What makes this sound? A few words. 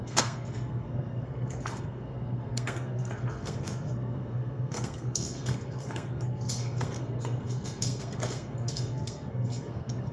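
coins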